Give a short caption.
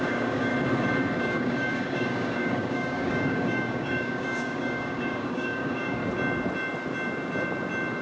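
Metra bilevel commuter coaches rolling past at a grade crossing: a loud rumble with clicking of wheels over rail joints that dies away as the last car.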